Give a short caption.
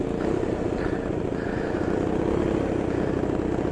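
Racing go-kart engine heard from on board, running at part throttle with its pitch wavering up and down a few times.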